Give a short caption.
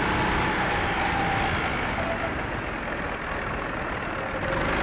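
Rental go-kart's engine heard on board.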